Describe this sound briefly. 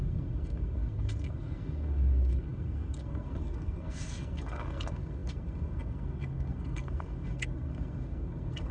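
A fork clicking and scraping against a foam takeout box, with chewing, over a low steady rumble.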